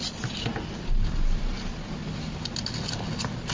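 Soft paper handling: light clicks and rustles of a paper sticker being handled and pressed onto a sketchbook page, with one dull low thump about a second in.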